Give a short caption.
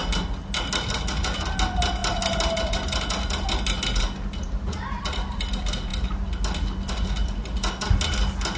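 A young rabbit drinking from a hanging water bottle, licking the metal spout so that it clicks in a fast, steady run. The clicking stops briefly a few times.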